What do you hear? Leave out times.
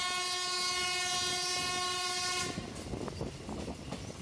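A WAP-4 electric locomotive's horn sounds three long blasts on a single steady note.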